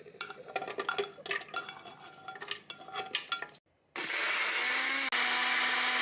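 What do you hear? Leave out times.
Shallots, garlic cloves, ginger and black peppercorns dropped into a plastic blender jug make a scatter of small knocks and clatters.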